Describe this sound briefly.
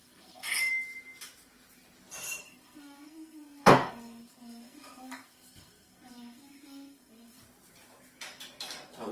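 Kitchen clatter of dishes and utensils: scattered knocks and clinks.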